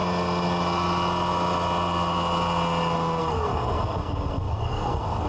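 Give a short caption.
Ski-Doo snowmobile engine being ridden along a snowy trail, revving up and down over and over.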